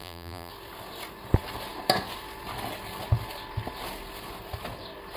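Wet, sticky yeast dough being kneaded by hand in a stainless steel bowl: faint squelching and stretching, with a few sharp slaps or knocks as the dough is lifted and dropped back.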